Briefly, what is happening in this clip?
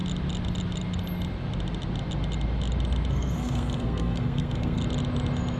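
Radiacode 103G radiation detector held against uranium-glazed tiles.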